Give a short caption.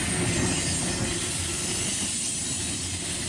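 Double-stack intermodal container well cars of a freight train rolling past, their steel wheels on the rails giving a steady, continuous rolling noise that swells and eases a little as the cars go by.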